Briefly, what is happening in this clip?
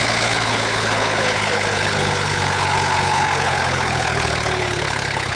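Small tractor's engine running under load.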